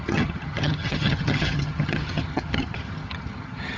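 Gamma Seal screw-on lid being turned down onto a plastic 5-gallon bucket: a run of quick, irregular plastic clicks and ticks, several a second.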